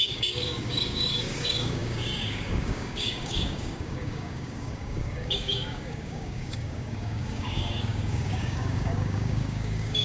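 Street traffic: a steady low engine rumble, broken by several short high-pitched horn beeps, with voices.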